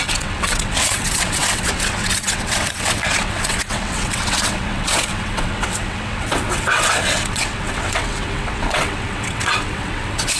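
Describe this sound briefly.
Baked granola being turned over on a parchment-lined baking pan: irregular scraping and clicking of a utensil against the pan as the dry oat and nut clusters shift.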